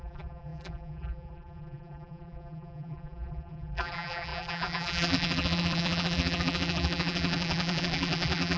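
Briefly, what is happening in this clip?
A Ford 4.6-litre V8 running steadily at a low idle.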